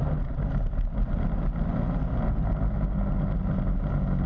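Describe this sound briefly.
Harley-Davidson MT350's single-cylinder four-stroke engine running steadily as the motorcycle is ridden.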